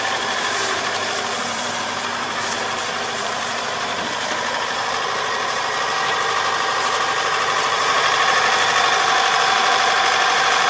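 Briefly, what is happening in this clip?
Kubota ER470 four-row combine harvester's diesel engine and threshing machinery running steadily under load, with a constant whine over the engine.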